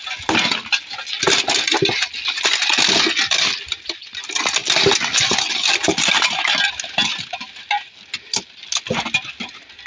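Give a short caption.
Steel plate armour and weapons clanking and clinking as two armoured fighters strike and grapple: a fast, irregular run of sharp metallic knocks.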